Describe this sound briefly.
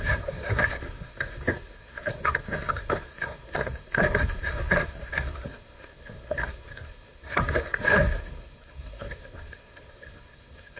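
River water splashing and slapping against a plastic kayak's hull as it runs through choppy riffles, in irregular bursts.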